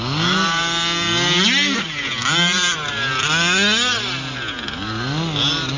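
Gas two-stroke engines of large-scale RC trucks racing, the pitch sweeping up on the throttle and dropping off again every second or so, with more than one engine overlapping at times.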